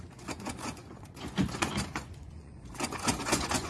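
Ambulance stretcher's metal frame and legs clattering and clicking in three bursts as the crew lifts and adjusts its height.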